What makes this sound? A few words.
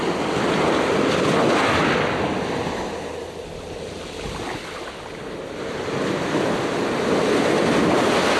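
rushing noise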